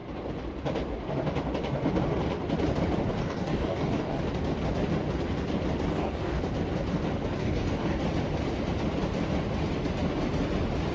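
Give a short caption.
Freight train hauled by an electric locomotive passing at close range, its container wagons rumbling and clattering over the rails.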